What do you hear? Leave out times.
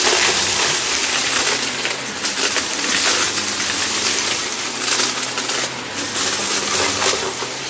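Shark upright vacuum cleaner running over a shag rug, with a steady rush of suction under a constant rattle and crackle of small bits of debris being sucked up. The loudness keeps rising and dipping as it is pushed back and forth.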